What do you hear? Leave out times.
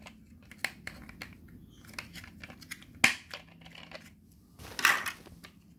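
Large plastic Mega Bloks building blocks clattering and clicking as they are handled and fitted together: irregular knocks and clicks.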